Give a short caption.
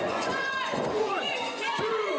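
Small crowd of wrestling spectators shouting and calling out in an echoing hall, many voices overlapping.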